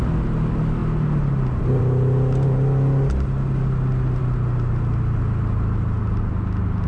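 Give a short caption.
Subaru BRZ's flat-four engine heard from inside the cabin.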